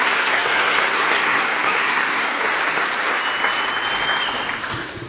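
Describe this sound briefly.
Large audience applauding steadily.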